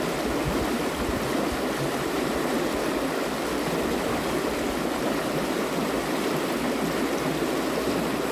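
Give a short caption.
River water flowing: a steady, even rushing.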